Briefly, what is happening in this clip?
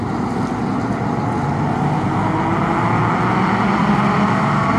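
Heavy truck diesel engines running as lorries pull away and drive past.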